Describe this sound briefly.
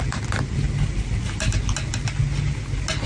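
Knitting needles clicking and tapping lightly against each other as they are handled and brought together, in faint, irregular clicks.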